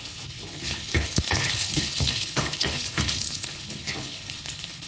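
Chopped garlic sizzling in hot oil with mustard seeds and dal in a nonstick frying pan, stirred with a wooden spatula: a steady sizzle with a run of sharp clicks and taps from about a half to three seconds in.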